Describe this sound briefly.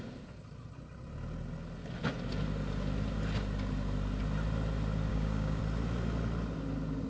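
JCB backhoe loader's diesel engine working under load as the front bucket pushes soil, revving up and easing off several times. A few sharp knocks come through.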